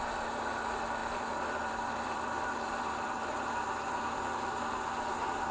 Electric trailer jack sounds like an electric winch, lift or door actuator